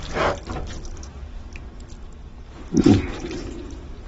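Saucy spaghetti being spooned from a frying pan into a ceramic bowl: faint wet squelches of the noodles and sauce, with a louder dull thump about three seconds in.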